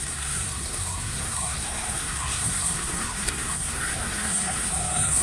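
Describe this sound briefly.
Outdoor ambience: a steady high-pitched insect drone that swells and fades.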